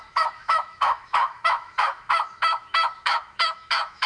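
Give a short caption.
Turkey mouth call (diaphragm call) imitating a wild turkey, at times blown into a Corian-and-walnut amplifier tube.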